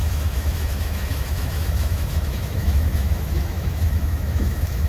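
Freight train's tank cars rolling past close by: a steady low rumble of steel wheels on the rails.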